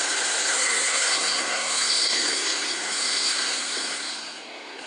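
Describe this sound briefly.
Stadler Variobahn tram moving through a tram stop.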